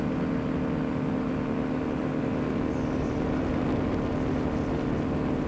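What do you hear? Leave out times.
Paramotor engine and propeller running steadily in flight, at an even pitch with no change in throttle.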